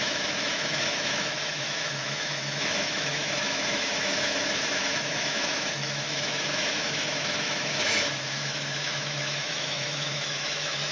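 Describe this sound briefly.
Chinese 7x12 mini-lathe running with a steady mechanical whine and hiss while an HSS tool turns an acetal (Delrin) workpiece.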